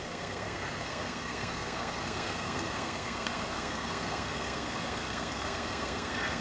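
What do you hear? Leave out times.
Steady hum of vehicle engines running.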